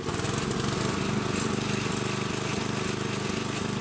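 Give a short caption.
Small gasoline engine on a homemade towable hydraulic backhoe catching and settling into a steady run, driving the hydraulics while the boom and bucket are worked.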